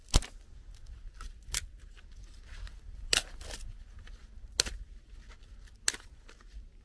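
Dry twigs snapped by hand into kindling: five sharp cracks, roughly one every second and a half, the first the loudest, with light crackling of twigs being handled in between.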